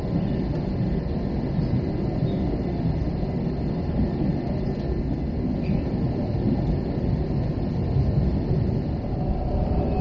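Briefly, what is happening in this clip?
Cabin noise of an Airbus A321 taxiing: a steady low rumble from the running jet engines and the rolling airframe.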